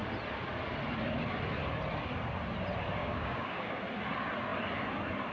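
Twin Williams FJ44 turbofan engines of a Cessna Citation CJ3 business jet running as it rolls along the runway: a steady rushing jet noise, with a low rumble underneath that fades about three and a half seconds in.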